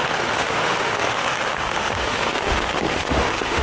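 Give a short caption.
Heavy rain pouring down in a steady, dense hiss with a low rumble.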